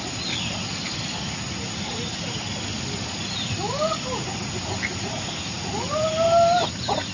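Rooster crowing: a short call about four seconds in, then a longer crow about six seconds in that rises and holds, the loudest sound here. Near the end chickens start clucking, over a steady outdoor background with a thin high drone and a few small bird chirps.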